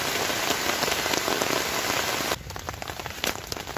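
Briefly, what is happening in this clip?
Heavy rain falling steadily on a tarp shelter and the forest floor.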